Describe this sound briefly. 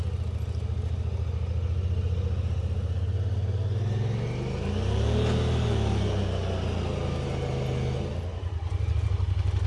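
Honda side-by-side UTV's engine running under load on a muddy hill climb.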